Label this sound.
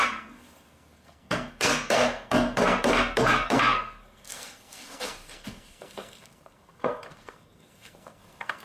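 mallet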